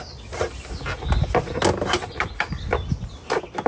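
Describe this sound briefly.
Irregular clicks, knocks and scrapes of a hard plastic air filter housing and intake duct being handled and worked loose with a screwdriver.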